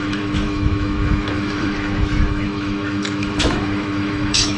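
Eating sounds: a metal spoon clicking and scraping in a bowl while scooping soup, with chewing, and a short sharp scrape near the end. Under it runs a steady low hum.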